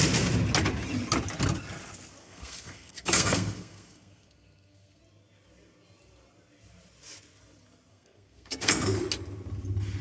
Sound effects > Other mechanisms, engines, machines
Old Elevator
Old soviet elevator that still works. Recorded with Redmi Note 12S. 00:00 - closing doors 00:06 - pressing button (single) 00:11 - pressing button and start moving 00:36 - stopping
door, open, horror, rusty, reverb, lift, elevator, close, soviet